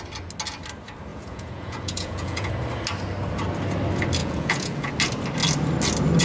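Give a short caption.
Small metallic clicks and taps of a worm-drive hose clamp being fitted around a loose exhaust heat shield and turned with a hand nut driver.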